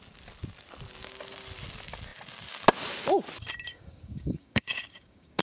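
Wood fire crackling and hissing under a flat stone cooking slab, building until the heated stone bursts with one sharp crack about two and a half seconds in. A brief falling tone follows, then several sharp clinks and knocks as fragments land.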